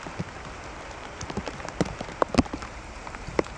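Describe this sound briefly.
Steady heavy rain falling, with many irregular sharp taps and knocks.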